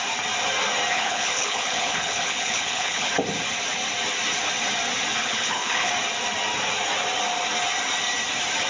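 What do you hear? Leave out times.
Large sawmill band saw cutting lengthwise through a heavy timber log. It makes a steady, loud, hissing rasp of the blade in the wood, with the saw's machinery running underneath.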